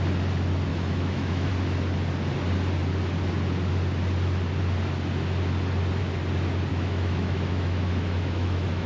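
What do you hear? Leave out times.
Harbour ferry's engines running with a deep, steady hum, under the constant rush of the wake churning behind the stern.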